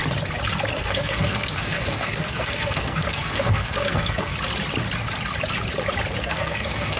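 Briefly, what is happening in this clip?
A steady hiss like falling or running water.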